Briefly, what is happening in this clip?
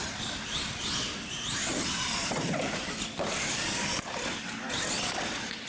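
Electric motors of R/C monster trucks whining, rising and falling with the throttle as the trucks drive and jump, with several sharp knocks of the trucks landing and hitting the ramps.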